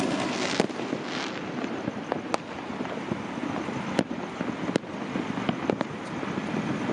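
Many distant fireworks going off across the city at once: a continuous din of overlapping bursts and crackles, with sharper, louder bangs standing out at irregular intervals of a second or two.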